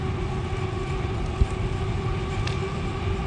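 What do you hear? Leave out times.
Bicycle rolling through a tunnel.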